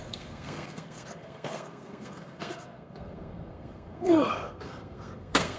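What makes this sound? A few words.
gasp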